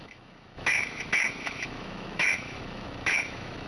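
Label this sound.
bang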